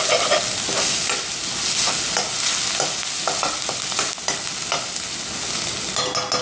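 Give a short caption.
Chopped onions sizzling in oil in a handleless metal kadai as they brown.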